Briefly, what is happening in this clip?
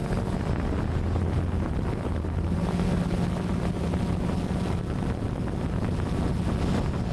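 DJI Phantom quadcopter's propellers whirring, heard from the camera on the drone itself.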